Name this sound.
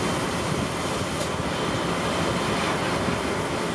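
steam locomotive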